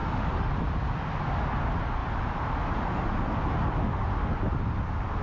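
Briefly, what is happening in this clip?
A car driving along: a steady low rumble of engine and tyres on the road with a hiss over it.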